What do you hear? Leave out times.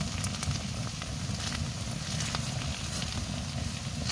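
Steady crackling and sizzling from a titanium wood-burning tent stove with food cooking on it, over a low steady rumble, with sharp crackles scattered throughout.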